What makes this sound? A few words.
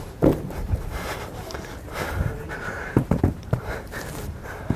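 foot stamps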